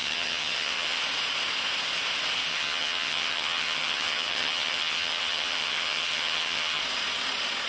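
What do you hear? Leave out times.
Rock drills of a drilling jumbo percussion-drilling blast holes into a tunnel rock face, with two booms drilling at once. The noise is loud and steady and does not let up.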